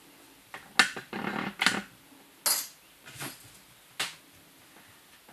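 A British Shorthair kitten's paws knocking and scrabbling on a wooden tabletop as it plays, a few sharp clattering knocks and short scuffles, the loudest about a second in, then quieter.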